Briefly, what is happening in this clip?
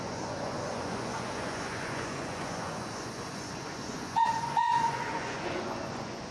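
A train rumbling as it approaches, growing louder.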